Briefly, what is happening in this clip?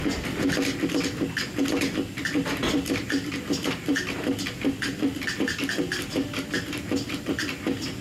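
Battery-powered Chubby Puppies toy walking on the table.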